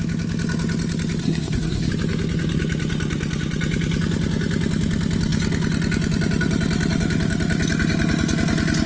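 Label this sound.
tractor engine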